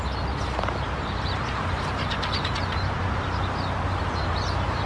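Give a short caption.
Birds chirping and calling, many short high calls scattered throughout, over a steady low rumble.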